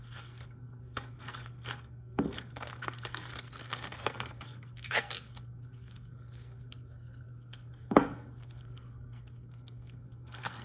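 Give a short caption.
Masking tape ripped off the roll one piece at a time and pressed and wrapped over crumpled aluminium foil, with the foil crinkling under the hands.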